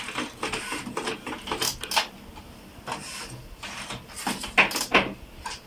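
HP Smart Tank 515 inkjet printer's mechanism running its start-up routine after being switched on: an irregular run of mechanical clicks and short whirs, loudest in two sharp clacks near the end.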